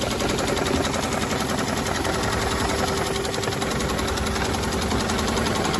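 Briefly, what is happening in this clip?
Dürkopp Adler heavy-duty sewing head on an automatic CNC belt-sewing machine running, its needle stitching at a rapid, steady rate, with a few light clicks.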